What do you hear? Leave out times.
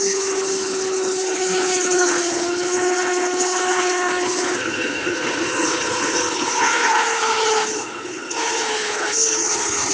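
A woodworking machine's electric motor running while cutting a board, its pitch sagging and recovering as it takes the load.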